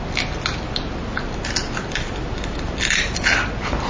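Close-up chewing of skewered barbecue food: a string of short, crisp, wet mouth clicks and smacks, the loudest about three seconds in.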